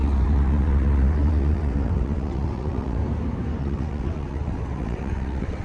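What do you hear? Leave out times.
City street traffic: steady noise of vehicles on the road.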